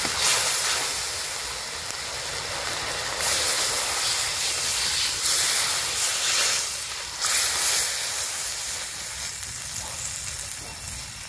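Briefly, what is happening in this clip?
Food sizzling as it fries in a hot pan: a steady hiss that swells louder now and then.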